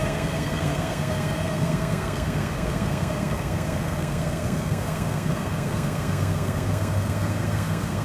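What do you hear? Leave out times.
Steady rush of rain falling on pool water over a low hum.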